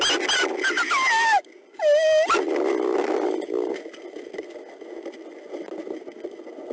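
Mexican gray wolves in a den: pups squealing and whining with high cries that slide up and down for a couple of seconds, then one shorter yelp, as the mother wolf disciplines them. A lower, rough growling sound follows and fades away.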